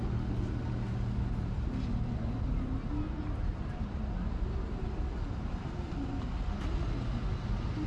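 Road traffic on a street alongside: cars running and passing, a steady low rumble of engines and tyres.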